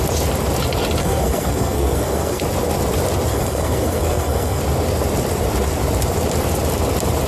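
Steady rain falling, with a few sharp drop taps heard now and then over a low, steady rumble.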